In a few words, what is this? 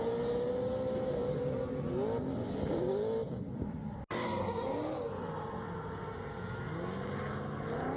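drift car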